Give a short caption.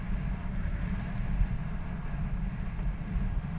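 Wind buffeting a bike-mounted camera's microphone, mixed with tyre rumble and rattle as a mountain bike rolls fast downhill over open-cell concrete paver blocks.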